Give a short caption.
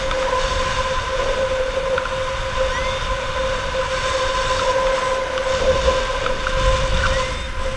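Wind rushing over the microphone of a paraglider's camera in flight, a low buffeting rumble.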